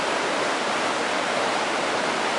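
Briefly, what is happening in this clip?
Whitewater of a river rapid rushing steadily, an even, unbroken water noise.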